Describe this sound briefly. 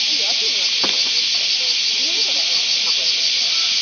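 A loud, steady cicada chorus: an unbroken high buzzing hiss that holds at one level throughout. Faint voices of people talking lie underneath.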